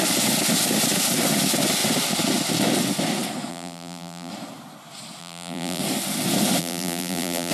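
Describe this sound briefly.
Tropical Fish Fountain firework spraying sparks with a steady hiss.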